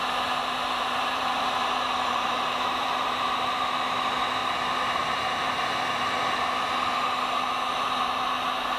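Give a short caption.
Handheld electric heat gun blowing steadily, a fan-and-heating-element whine held at one pitch, aimed at the cooling-fan wiring to shrink tubing over the connections.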